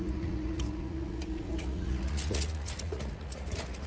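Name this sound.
level crossing barrier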